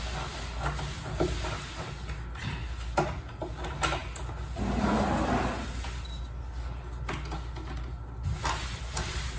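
Scattered small metallic clicks and scrapes of a Phillips screwdriver working the latch-plate screws out of a Kwikset keyed-entry door lock, with a short rustle about four and a half seconds in.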